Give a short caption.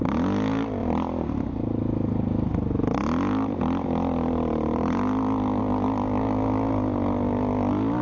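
Yamaha Raptor 700 quad's single-cylinder four-stroke engine running as it is ridden, its revs rising and falling.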